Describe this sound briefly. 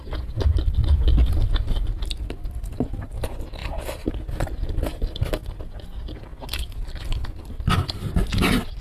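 Close-miked chewing of a mouthful of rice and fish, with many short wet mouth clicks and smacks. A low rumble from the chewing is strongest in the first part and returns briefly later.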